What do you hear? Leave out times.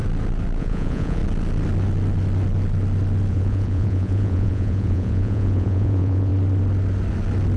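Ferry's engines droning under way: a loud, steady low hum, with wind buffeting the microphone on the open deck.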